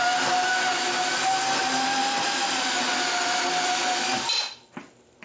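Portable bandsaw cutting through a galvanized steel pipe nipple, its motor running with a steady whine, until the saw stops near the end, followed by a few light metal clicks.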